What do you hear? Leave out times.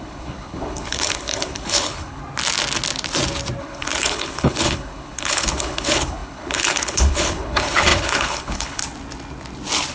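Slime being squeezed and stretched by hand. Thick yellow slime gives separate sharp pops and clicks.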